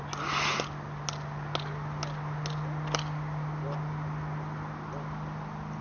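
Distant Extra 300L's six-cylinder engine and propeller giving a steady drone at takeoff power as the plane lifts off and climbs away. Sharp clicks come about twice a second through the first half, with a brief hiss about half a second in.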